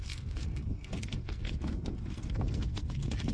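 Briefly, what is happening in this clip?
A speckled trout flopping on a boat deck: a run of irregular slaps and knocks over a steady low rumble.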